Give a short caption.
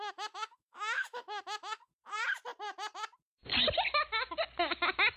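Human laughter: three short, alike bursts of rapid "ha-ha-ha" with dead silence between them.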